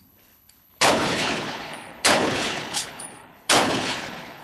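Rifle fired four times in quick succession, the shots a little over a second apart, each bang trailing off in a long echo.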